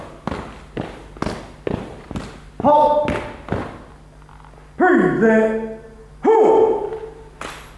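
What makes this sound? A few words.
marching footsteps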